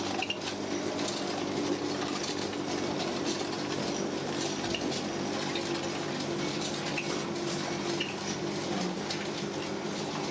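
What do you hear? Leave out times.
Electric-motor-driven naswar (snuff) grinding and extruding machine running steadily, with scattered small clicks and rattles over its even drone.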